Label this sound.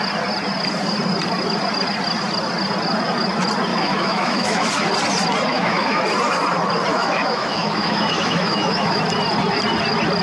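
insect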